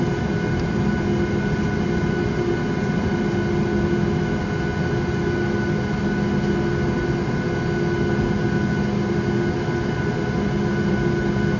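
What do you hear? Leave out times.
Steady cabin drone inside a Boeing 737 MAX 8 under power: a rush of air with a few steady engine hums from its CFM LEAP-1B turbofans, unchanging throughout.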